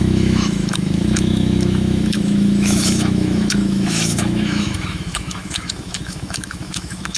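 Wet smacking and clicking of chewing as roasted duck meat is bitten and torn. A low, steady drone runs underneath until about four and a half seconds in, then fades out.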